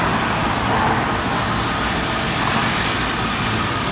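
Steady street traffic noise from passing road vehicles.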